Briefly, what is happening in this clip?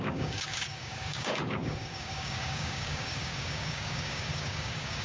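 Shotgun firing at an indoor range.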